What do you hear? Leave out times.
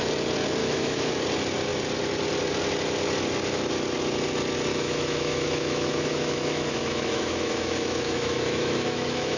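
Pickup truck engines running under load as two trucks pull against each other on a chain in a truck tug of war.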